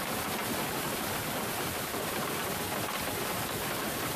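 Rain falling: a faint steady hiss with raindrops ticking irregularly against the window.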